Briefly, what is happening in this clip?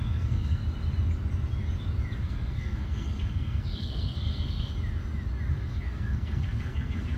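Birdsong over a steady low rumble.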